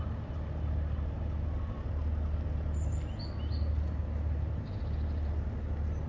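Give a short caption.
Low steady rumble.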